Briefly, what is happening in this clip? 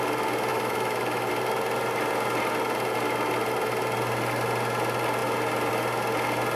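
8mm film projector running: a steady mechanical whir and rattle from its motor and film transport, unchanged throughout.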